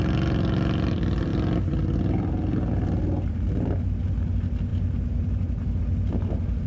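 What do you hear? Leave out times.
ATV engines running.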